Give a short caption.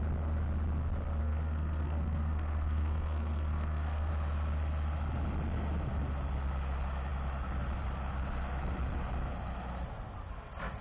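Massey Ferguson 6170 tractor's 6.0-litre six-cylinder diesel engine running steadily and loud.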